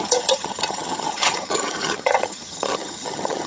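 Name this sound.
frying food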